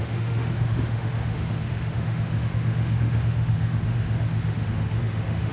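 Scimitar-class patrol boat's engines running at speed, a steady low drone over a wash of wind and water noise.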